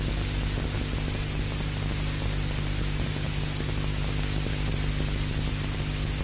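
Steady hiss with a low electrical hum underneath and no other sound: the noise floor of a VHS recording of a TV broadcast.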